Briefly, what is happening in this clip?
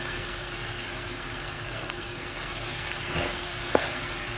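Cut okra and green chillies sizzling in hot oil in a frying pan while a wooden spatula stirs them.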